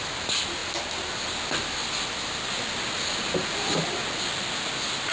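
A few sharp, scattered clicks and knocks over a steady hiss: small metal engine parts and tools being handled while an oil pump is fitted to the engine block.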